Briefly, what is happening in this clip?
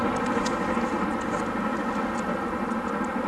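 Distant steam locomotive working hard as it approaches, heard as a steady drone.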